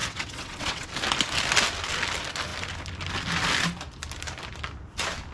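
Clear plastic bag crinkling and rustling as a new coolant expansion tank is pulled out of it and handled. The crinkling is dense for about four seconds, then thins out, with one last short burst near the end.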